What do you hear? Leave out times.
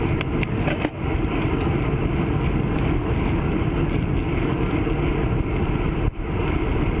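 Steady wind rush over the microphone of a handlebar-mounted camera on a moving road bike, mixed with tyre noise on the asphalt.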